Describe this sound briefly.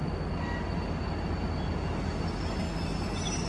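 V/Line A-class and N-class diesel-electric locomotives under power, hauling a heritage passenger train out of a station.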